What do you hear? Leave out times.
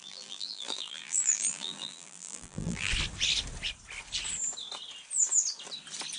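Garden birds at a feeder: many short high chirps and calls.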